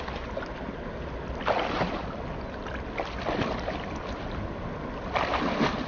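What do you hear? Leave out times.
Shallow river water running steadily around a man wading through it.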